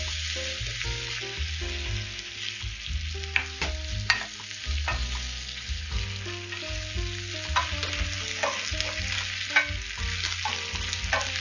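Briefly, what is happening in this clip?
Eggplant and bell pepper pieces sizzling in oil in a nonstick frying pan as they are stirred with a wooden spoon. Scattered sharp knocks come from the spoon striking the pan.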